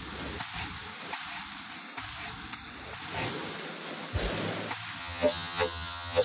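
Diced onion sizzling gently in a frying pan. About four and a half seconds in, a knife starts tapping on a chopping board, about two cuts a second, as mushrooms are sliced.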